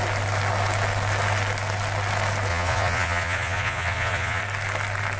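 Chopped okra sizzling as it fries in oil in a non-stick kadai while a spatula stirs it, the okra nearly browned. A steady low hum runs underneath.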